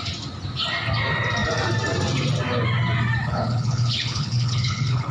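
Birds chirping, with a low steady hum and a hiss that come up about half a second in and fade over the next few seconds.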